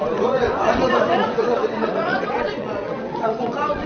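Several spectators talking at once: overlapping chatter of voices, with no single voice standing out.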